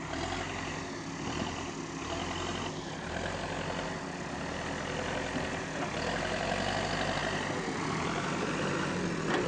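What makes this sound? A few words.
backhoe loader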